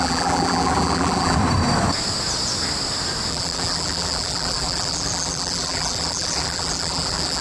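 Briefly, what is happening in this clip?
Crickets chirping in a fast, even pulse.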